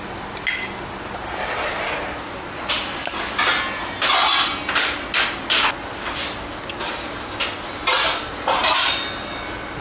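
Tableware clatter: ceramic bowls knocking on the table, a soju bottle and small glass clinking as soju is poured, and a metal spoon clinking against a bowl as rice is stirred in. The knocks and clinks come in irregular clusters, thickest in the second half.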